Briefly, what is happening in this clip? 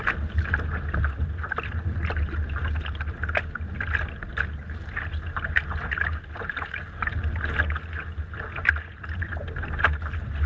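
Water slapping and splashing against the hull of a Laser sailing dinghy as it moves slowly through chop, with frequent irregular splashes over a heavy low rumble of wind on the microphone.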